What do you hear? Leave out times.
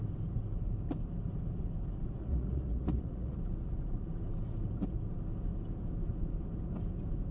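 Steady low rumble of tyre and road noise inside a car cabin at motorway speed.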